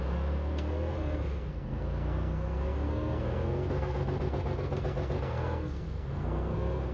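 Twin-turbo LS V8 engine accelerating hard. Its pitch climbs steadily, dips back about one and a half seconds in and again about five and a half seconds in, then climbs again, over a heavy low rumble.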